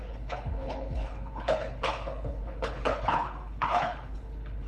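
Kitchen clatter: several sharp knocks and clinks of cans, jars and cartons being handled on a countertop, bunched between about one and a half and four seconds in.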